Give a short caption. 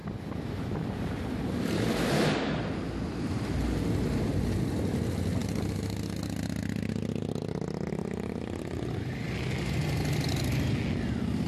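Wind buffeting the microphone on a moving motorcycle at highway speed, mixed with the motorcycle's engine and passing traffic.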